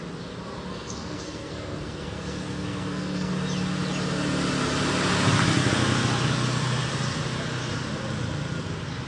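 A motor vehicle passing by: its engine grows louder to a peak a little past the middle and then fades away. Birds chirp faintly in the background.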